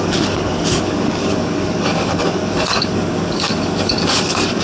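A brushless outrunner motor from an RC model bomber turned slowly by hand, giving faint scraping and irregular clicks, the sharpest about three seconds in. It is metal rubbing against metal, the sign of a faulty motor that sometimes clunks and sticks, which the owner suspects has a loose magnet.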